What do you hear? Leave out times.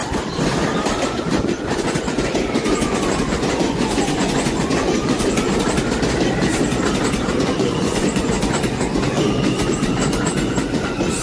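New York City Subway R142-type train rumbling and clattering on the rails beside the platform.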